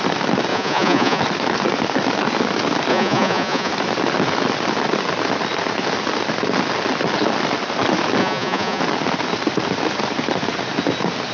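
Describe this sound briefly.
Fairly heavy rain falling steadily on a wet concrete road, with many irregular sharp drop hits close by on an open umbrella overhead.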